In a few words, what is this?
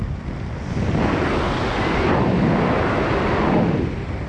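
wind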